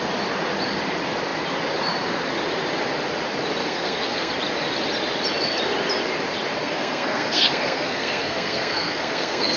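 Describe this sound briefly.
Songbirds singing in short, high phrases over steady outdoor background noise.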